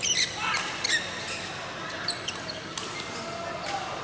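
Badminton rally in a large hall: sharp racket hits on the shuttlecock, bunched in the first second or so with a few more later, and shoes squeaking on the court floor.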